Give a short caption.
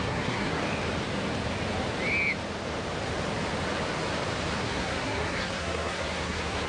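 Steady rushing surf noise.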